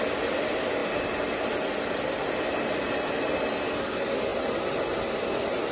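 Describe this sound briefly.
Handheld hair dryer blowing steadily, a continuous rush of air with a faint steady whine in it.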